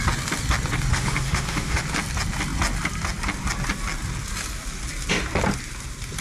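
Chicken and pork sizzling over charcoal on a barrel grill, with steady crackling and ticking and a low rumble of air as the coals are fanned with a sheet of paper. Two brief louder sounds about five seconds in.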